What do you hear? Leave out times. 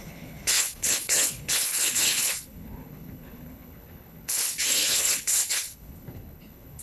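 Compressed air blown in bursts from an air nozzle to clear carburetor parts during cleaning.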